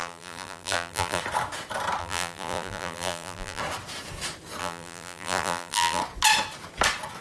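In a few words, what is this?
scissors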